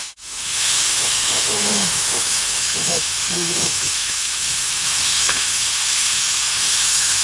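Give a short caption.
Meat frying hard in hot fat in a sadzh pan over a campfire.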